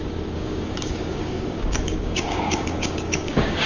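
Hair-cutting shears snipping: a quick run of about a dozen faint snips starting about two seconds in, as they point-cut into the ends of a bob to take weight out.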